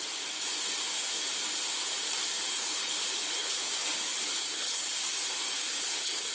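Tap water running steadily from a bathroom faucet into the sink, an even hiss.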